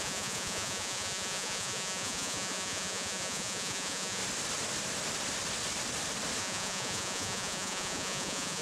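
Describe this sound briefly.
Sea surf washing over shoreline rocks: a steady rushing noise without distinct single crashes.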